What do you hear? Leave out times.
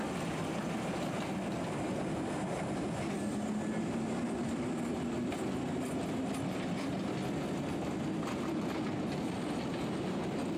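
London Underground 1962 Stock rail adhesion train running along the platform.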